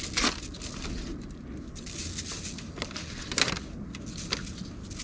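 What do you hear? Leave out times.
Thin clear plastic clamshell container crackling and clicking as whole raw perch are turned and moved inside it by a gloved hand, over a steady low rumble.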